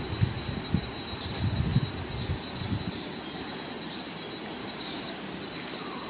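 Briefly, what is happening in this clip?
Tropical outdoor ambience.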